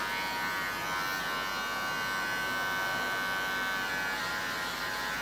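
Electric hair clippers running with a steady buzz, shaving the sides and back of a head down to zero.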